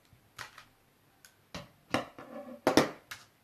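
Scissors snipping sewing thread, then a scattered run of small sharp clicks and taps from handling at a desk, the loudest about two and a half seconds in as the scissors are set down.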